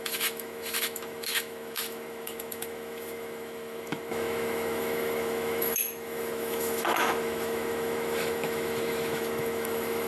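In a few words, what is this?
bowl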